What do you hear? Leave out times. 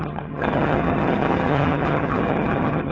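Vintage metro train pulling away from the station and accelerating into the tunnel.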